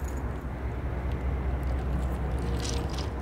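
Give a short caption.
Norfolk Southern diesel locomotives running at a distance: a steady low rumble.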